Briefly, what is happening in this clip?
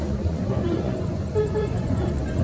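A steady low rumble with faint voices.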